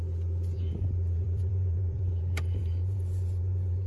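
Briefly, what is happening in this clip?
Pickup truck engine running, a low rumble heard from inside the cab.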